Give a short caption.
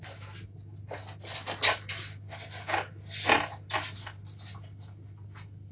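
A kitten's claws scratching and scrabbling on a carpeted cat tree as it climbs, in irregular short bursts over a steady low hum.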